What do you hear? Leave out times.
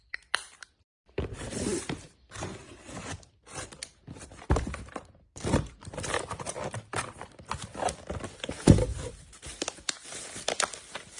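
Close-up handling of cosmetics packaging.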